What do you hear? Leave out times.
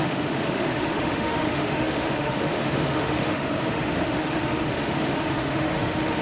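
Tissue-paper rewinding line running at speed: a steady, loud machine hum with a few constant tones over an even hiss, and no distinct knocks or cuts.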